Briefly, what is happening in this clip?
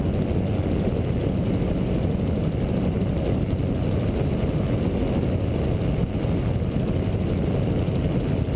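MT-03 autogyro in steady cruising flight: a constant drone of its pusher engine and propeller, mixed with heavy wind noise in the open cockpit, with no change in power.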